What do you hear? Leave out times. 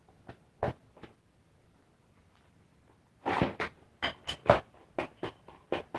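Homemade cardboard battle tops (Beyblades) clashing as they spin.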